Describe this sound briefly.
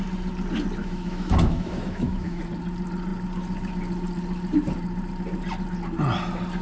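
Honda outboard motor running steadily at low speed.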